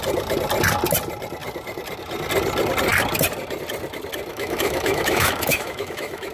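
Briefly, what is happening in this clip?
Air-cooled Domestic hit-and-miss stationary gas engine running.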